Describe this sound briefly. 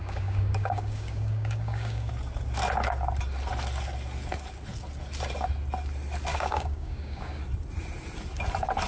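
Light clattering, clicking and rustling as an olive rake and its scoop are handled among olive branches, over a steady low rumble. The clatters come in short clusters.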